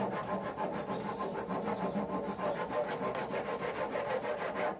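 Hand file rasping back and forth over a hardened hot-glue patch in a plastic lawn tractor hood grill, in quick, even strokes that stop near the end.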